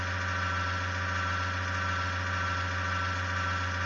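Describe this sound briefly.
A PC with an Ig-Max 1607 500W power supply switched on: a click.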